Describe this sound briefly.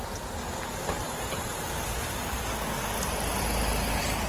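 Street noise with a steady low traffic rumble.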